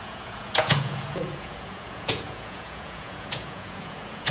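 Five sharp knocks at irregular spacing, the loudest about a second in, over a steady background hum.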